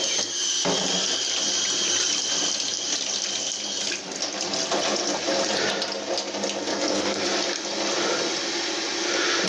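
Kitchen tap running steadily into a stainless steel sink, the stream splashing over hands and a flannel coffee-drip filter as it is rinsed and wrung out.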